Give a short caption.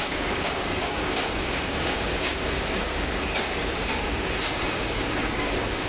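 Tea-processing machinery running: a loud, steady mechanical din from conveyors and a rotating metal drum, with a faint steady whine.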